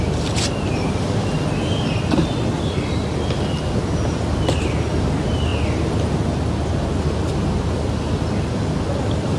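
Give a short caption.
Steady outdoor ambience of an open ceremonial ground: a broad, even rumble like wind on the microphone.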